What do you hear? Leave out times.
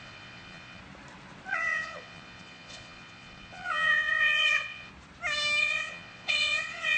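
Mother cat meowing to her nursing kittens in a string of about five calls.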